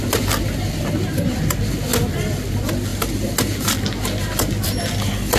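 Knife blade chopping into the stalk of a bunch of green bananas to cut off the hands: five sharp chops, roughly a second apart, over a low steady hum.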